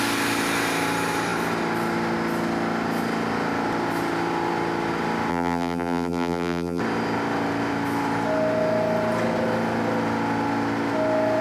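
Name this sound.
subway train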